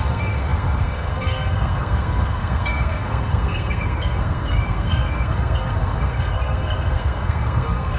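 Many metal tube wind chimes hanging in a tree, ringing in scattered clear high notes as the breeze moves them, over a low rumble of wind on the microphone.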